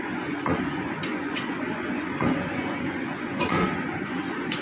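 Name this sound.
cooking pot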